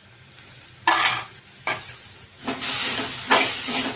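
A metal spoon stirring soaked peanuts through hot salt in a kadhai to roast them: gritty scraping strokes starting about a second in, then repeating roughly once a second.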